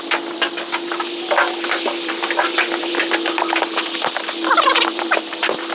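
Footsteps on wooden bridge planks and heavy bags of concrete mix being set down on a stack, with two sharp thuds about four and five and a half seconds in.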